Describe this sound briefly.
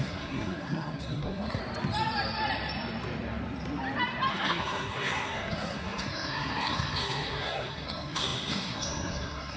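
Basketball game in a gym: a ball bouncing on the court amid indistinct shouting and chatter from players and spectators, echoing in the hall.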